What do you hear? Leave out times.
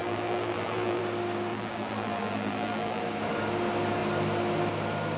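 Engine of a mobile boat hoist (travel lift) running steadily as the lift drives across the yard carrying a sailboat in its slings.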